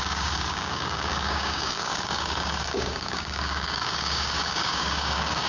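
Electric aircraft tug's drive motor running steadily under load, a low hum with an even hiss, with one brief squeak about two and a half seconds in.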